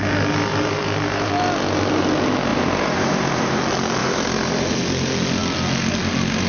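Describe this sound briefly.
Several small dirt-track racing kart engines buzzing steadily at high revs, their pitches shifting slightly as the pack runs on the oval.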